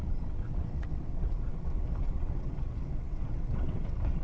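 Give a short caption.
Car driving slowly, heard from inside the cabin: a steady low rumble of engine and tyres on the street, with a few light rattles.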